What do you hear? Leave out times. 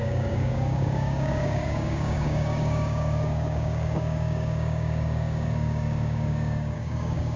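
Side-by-side UTV engine running under way, heard from on board, its pitch rising and falling as the vehicle speeds up and slows down.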